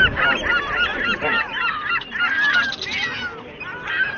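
A dense chorus of birds calling at once: many short, squawking calls overlapping.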